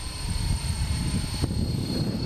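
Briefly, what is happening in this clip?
Twister Storm RC helicopter flying overhead.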